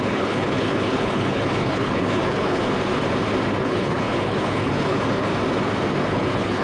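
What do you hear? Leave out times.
Steady road noise of a car driving at speed, heard from inside the cabin: tyres running on asphalt with the engine underneath, at an even level throughout.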